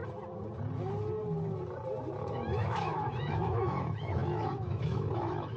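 Lions growling in a fight with spotted hyenas, whose many overlapping calls rise and fall over the growls.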